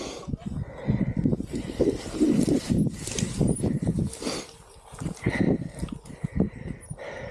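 Mountain bike on a rutted, muddy trail: dense, irregular knocks and rattles from the bike and tyres with rushing noise, easing briefly about halfway through.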